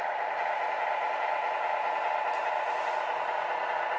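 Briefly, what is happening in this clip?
Tamiya 1/14 Scania Topline radio-controlled model truck running, a steady mechanical drone that stays the same as the truck drives off.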